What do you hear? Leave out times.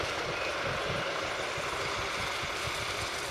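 Double-decker bus driving slowly across a depot yard, its diesel engine running and slowly fading.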